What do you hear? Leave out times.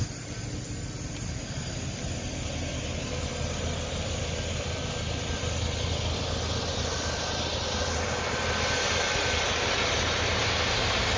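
Large engine idling steadily: a low, even hum with a hiss over it.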